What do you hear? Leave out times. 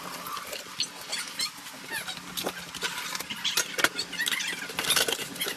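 Angle grinder cutting through a plate clamped in a vice.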